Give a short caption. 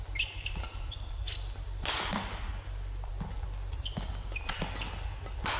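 Badminton rally.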